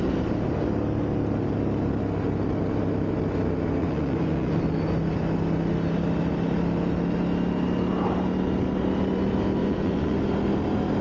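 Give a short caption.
KTM 890 Adventure R's parallel-twin engine running at a steady cruise under wind and road noise, its pitch easing down and back up a little several times.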